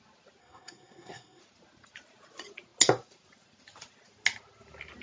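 Small clicks and taps of fingers and tableware on a ceramic plate, with one sharp clink about two and a half seconds in as a steel bowl is knocked against the plate to tip rice out, and a smaller knock about a second and a half later.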